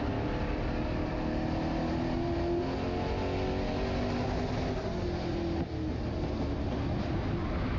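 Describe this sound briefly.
Super stock race car's V8 engine at racing speed, heard from inside the cockpit.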